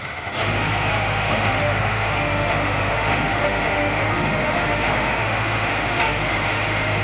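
Kubota tractor's diesel engine running steadily under load while it pulls a disc plough through the soil. It gets suddenly louder and closer about half a second in.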